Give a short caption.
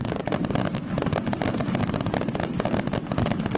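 Fireworks barrage: many aerial shells bursting in rapid, overlapping succession, a continuous dense crackle and rumble of explosions with no pause.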